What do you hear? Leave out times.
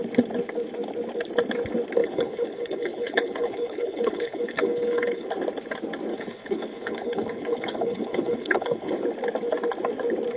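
Underwater ambience heard through a camera's waterproof housing: a steady hum under a constant haze, dotted with many scattered crackling clicks.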